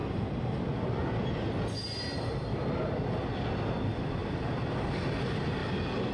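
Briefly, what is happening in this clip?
Double-stack intermodal freight train rolling past close by: a steady rumble and clatter of steel wheels on rail.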